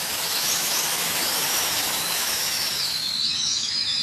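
Steady rushing noise of a waterfall pouring into a pool, with faint high, thin whistles over it in the second half.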